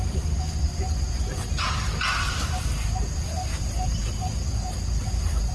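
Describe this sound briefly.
Insects droning steadily.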